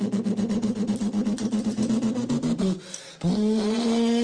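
A man's voice making a loud, rapid pulsing warble, about ten beats a second, for about three seconds. After a short break it holds one long steady note.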